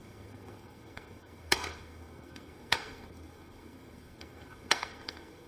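Hard plastic shape pieces knocking against a plastic shape-sorter toy: four sharp clicks, one to two seconds apart.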